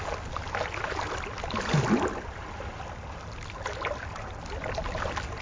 Berville-sur-Mer, France - Seine river
Sound of the waves in front of the Seine river, during the high tide.